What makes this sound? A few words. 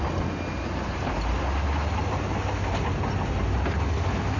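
diesel engine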